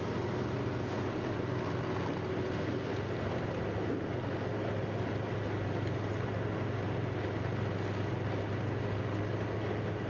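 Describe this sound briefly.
Diesel engine of a large mining crawler bulldozer running steadily: a deep, even drone that neither rises nor falls.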